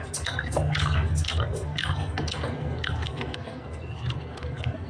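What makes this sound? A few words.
food handling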